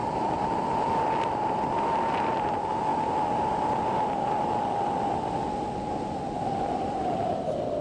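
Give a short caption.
Wind rushing over a hang glider and its wing-mounted camera in flight.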